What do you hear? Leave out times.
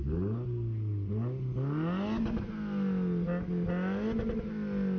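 2017 Subaru WRX's turbocharged 2.0-litre flat-four revved while parked, heard through a newly fitted Tomei cat-back exhaust. A quick blip comes first.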